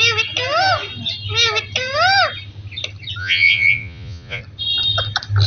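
Ring-necked parakeets calling: about four short calls that rise and fall in pitch, then a few sharp high chirps, with busier, louder chatter near the end.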